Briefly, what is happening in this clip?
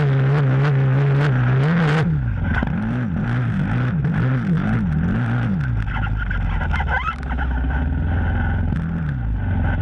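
Honda TRX450ER quad's single-cylinder four-stroke engine under load on sand.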